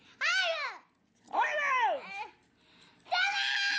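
A young boy's high-pitched playful screams, three of them: the first rises and falls, the second falls away, and the third is held for about a second near the end.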